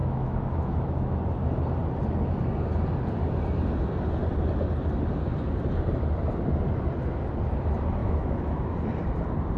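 Motorboat engine running steadily underway, a constant low hum under a wash of wind and water noise.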